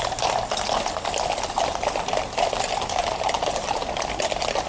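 Shod hooves of a column of Household Cavalry horses clopping on the road: many overlapping hoofbeats in a dense, irregular patter with no single steady rhythm.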